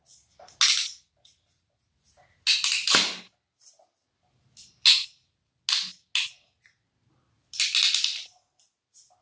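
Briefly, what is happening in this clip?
Hand crimping pliers squeezing a metal crimp sleeve onto a copper wire joint: about ten short, sharp clicking and rasping bursts, irregularly spaced, as the handles are worked.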